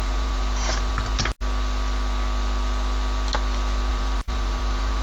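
Steady low electrical hum on the recording, with a few faint computer keyboard and mouse clicks about half a second in and again later. The sound cuts out for an instant twice.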